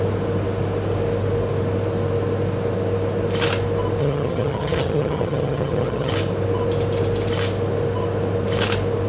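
Camera shutters clicking, starting about three seconds in: single shots roughly a second apart and a quick run of clicks near the middle, over a steady hum.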